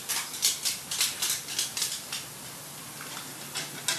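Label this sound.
dog claws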